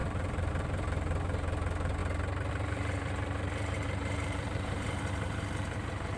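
Mahindra Yuvo 575 DI tractor's four-cylinder diesel engine idling steadily.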